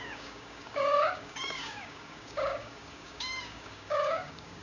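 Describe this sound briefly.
Cats meowing: short, higher-pitched falling mews alternate with louder, lower, rising meows, about eight calls in all.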